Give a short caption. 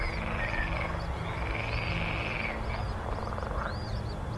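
Horror ambience track of a haunted swamp.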